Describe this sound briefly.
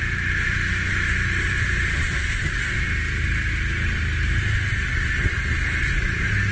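Can-Am ATV engine running steadily as the quad drives through a shallow, muddy creek bed, with its tyres churning through water and mud.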